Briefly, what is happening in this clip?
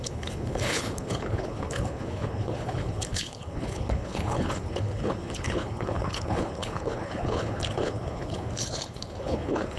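Rice and curry being mixed by hand on a stainless steel plate and eaten: chewing and wet mixing sounds, with frequent short sharp clicks throughout.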